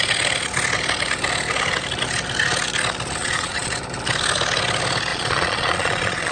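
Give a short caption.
Scroll saw running steadily with its blade cutting thin wood.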